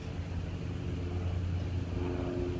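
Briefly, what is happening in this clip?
Steady low rumble of freight-train equipment, with faint hums that come and go.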